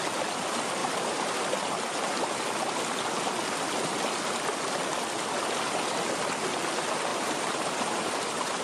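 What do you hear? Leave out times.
Mountain stream rushing over rocks, a steady water noise.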